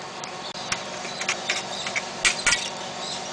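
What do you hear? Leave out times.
Scattered light clicks and scrapes of a sheet-metal shield and its foil tape being handled as the shield is lifted off an LCD monitor's circuit board, over a steady background hum.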